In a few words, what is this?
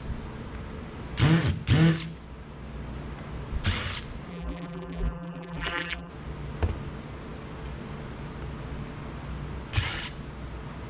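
power driver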